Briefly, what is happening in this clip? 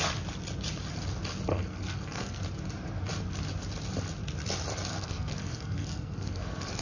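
A Dalmatian nosing and chewing at a plush treat-puzzle toy, working to get a treat out through its little door: a steady scratchy rustling with scattered small clicks.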